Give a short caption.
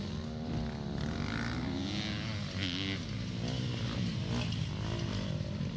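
Several motocross dirt bikes racing past on a dirt track, their engines revving up and down, with the pitch rising and falling as bikes come and go.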